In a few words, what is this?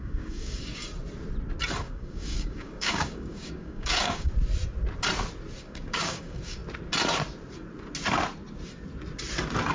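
shovel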